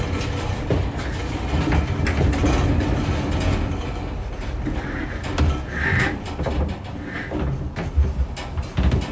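Metal wire dog crate rattling and clanking as it is handled and set in place, with scattered knocks and clicks and a short squeak about six seconds in.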